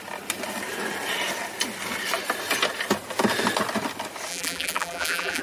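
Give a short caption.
Plastic clicks and scrapes from handling a BMW E36's heater/ventilation control panel while working its plastic wiring connector loose.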